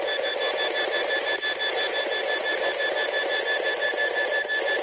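P-SB11 spirit box sweeping AM and FM radio stations, giving a steady rush of radio static with a faint pulsing high tone.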